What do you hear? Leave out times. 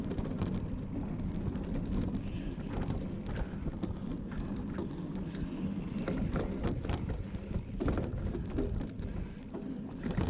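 Mountain bike being ridden along an off-road race trail: a continuous low rumble from the tyres and bike, with frequent short clicks and rattles from the chain and frame.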